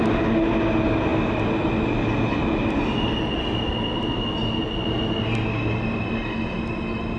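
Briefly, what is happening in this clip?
New York City subway train running past on the far track of an underground station.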